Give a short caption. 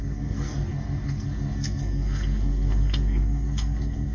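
Chopsticks and a spoon clicking now and then against dishes during a meal, over a steady low mechanical hum with an even pulse.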